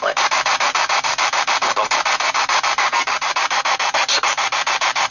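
P-SB7 spirit box radio sweeping through stations, giving a fast, even chopping of hissy radio static at about ten pulses a second.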